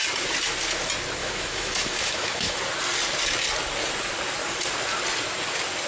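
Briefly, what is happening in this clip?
Hand hoes chopping into and scraping dry, stony soil.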